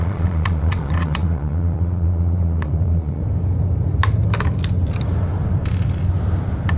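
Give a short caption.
Scattered small metal clicks and taps as a small screwdriver backs out the screws of a metal battery cover and the screws are handled and set down, with a couple of brief scrapes. A steady low hum runs underneath.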